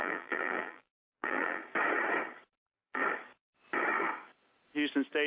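A spacewalker's breathing picked up by a spacesuit headset microphone and heard over the radio loop: short breaths in and out, each cutting in and out with dead silence between. A man's voice comes on the loop near the end.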